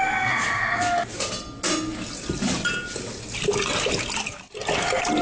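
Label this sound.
chicken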